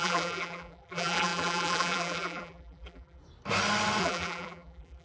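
Braun hand blender's motor driving its chopper attachment through strawberries and powdered sugar, run in short pulses. It runs, stops about half a second in, runs again for about a second, pauses, then gives a third short burst about three and a half seconds in. Each time the button is let go, the whine falls in pitch as the motor winds down.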